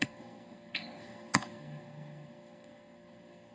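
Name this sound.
clicks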